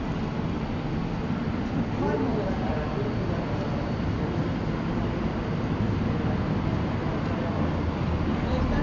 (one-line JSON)
{"title": "Rotuaarinaukio, Oulu, Finland - Slow day in Oulu", "date": "2020-05-24 14:30:00", "description": "Ambiance in the centre of Oulu on the first proper summer weekend of 2020. Rather quiet as people spend their time elsewhere. Zoom h5 with default X/Y module.", "latitude": "65.01", "longitude": "25.47", "altitude": "15", "timezone": "Europe/Helsinki"}